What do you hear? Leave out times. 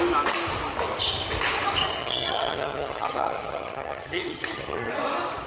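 Badminton rackets striking shuttlecocks in doubles rallies across several courts: sharp cracks at irregular intervals, echoing in a large sports hall, over indistinct chatter of players.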